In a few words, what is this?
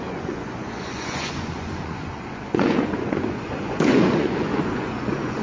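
coach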